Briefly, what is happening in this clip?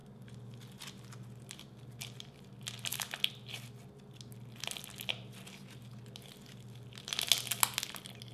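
Clear slime full of small tube-shaped plastic beads being squeezed and kneaded by hand, the beads crunching and clicking against each other.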